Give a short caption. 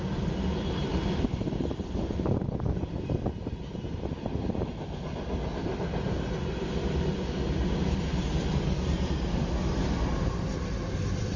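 A loaded sand train of covered hopper cars rolls past close by, its steel wheels rumbling and clacking over the rails in a steady, loud stream.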